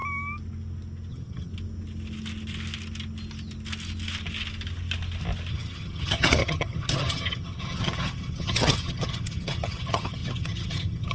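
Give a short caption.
Scattered rustling and clicks over a steady low hum.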